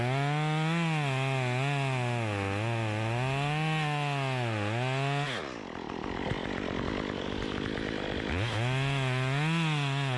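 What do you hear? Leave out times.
Chainsaw at high revs cutting through the trunk in two long runs, its pitch dipping and rising as it bogs under load, dropping back to a lower idle between and after.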